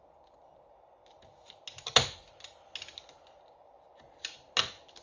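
A roll of double-sided tape being handled and applied to a paper card panel: scattered sharp clicks and taps, the loudest about two seconds in and another near the end.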